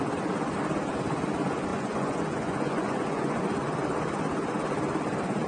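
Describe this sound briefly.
Steady, loud running noise of a Navy helicopter turning its rotors on an aircraft carrier's flight deck.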